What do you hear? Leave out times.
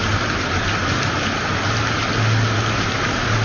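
Fountain water splashing and trickling steadily down a cascade of pools, with a low hum underneath that swells and fades.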